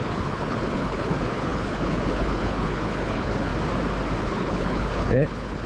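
Steady rush of a mountain stream running over rocks.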